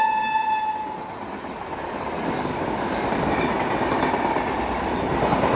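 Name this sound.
train horn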